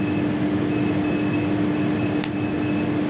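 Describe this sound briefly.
Electric dough mixer running as its hook kneads rye caraway sourdough, a steady motor hum.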